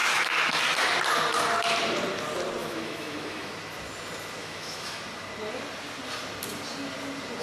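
Audience applause in a hall, thinning out and stopping about one and a half seconds in, followed by quiet murmuring voices.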